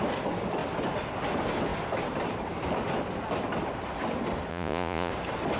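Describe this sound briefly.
Narrow-gauge passenger train running steadily, heard from aboard a coach: a continuous rumble with the wheels clattering over the track.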